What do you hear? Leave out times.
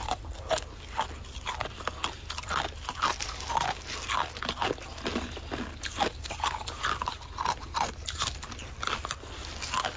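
Icicles being bitten and chewed.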